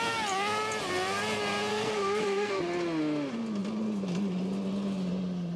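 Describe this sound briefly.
Kartcross buggy's Suzuki GSX-R motorcycle engine running at high revs, its pitch rising and falling as the throttle is worked through the corners.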